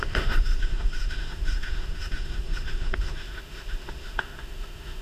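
Horse walking on a leaf-covered forest trail: irregular crunches and clicks of hooves stepping through dry fallen leaves over a low rumble on the microphone, quieter in the last couple of seconds.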